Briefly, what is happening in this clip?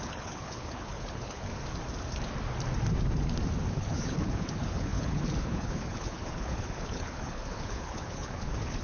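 Steady rain with water spilling from overflowing gutters, an even patter and splash.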